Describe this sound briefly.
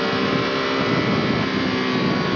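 Triumph Tiger Sport 660's three-cylinder engine and exhaust under way through bends. The revs rise and fall with the throttle.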